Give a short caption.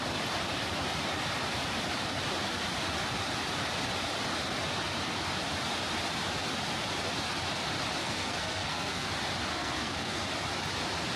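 Steady, even rush of falling water from Kegon Falls, a tall plunge waterfall.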